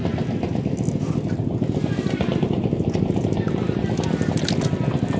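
A small engine running steadily with a fast, even throb.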